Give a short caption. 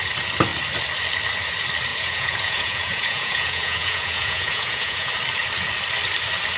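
Goat intestines simmering and sizzling in oily liquid in a pan on a lit burner: a steady crackling hiss that grows slowly louder.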